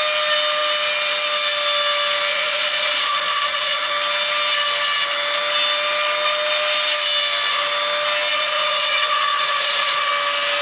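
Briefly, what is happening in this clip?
Handheld rotary tool running with a steady whine that wavers slightly in pitch, its sanding bit grinding with a rasp against the enlarged end of a metal rivet to wear it down.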